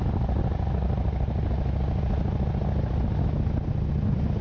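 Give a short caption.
Harley-Davidson Sportster S motorcycle's V-twin engine running at a steady cruising pace with an even hiss of wind and road noise, heard from on the moving bike.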